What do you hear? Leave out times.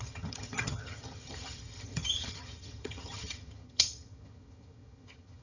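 Trading card boxes and packs being opened by hand: packaging tearing and crinkling, with scattered clicks and knocks of handling.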